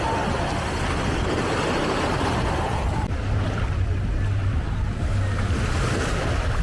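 Small waves washing onto a sandy beach, with wind rumbling on the microphone. About three seconds in the sound changes abruptly: the wash turns softer and the wind rumble is left as the main sound.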